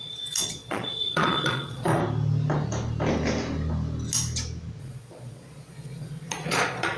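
Scissors being handled with thin fabric, about six sharp metallic clicks spread through, with soft rustling of the fabric in between.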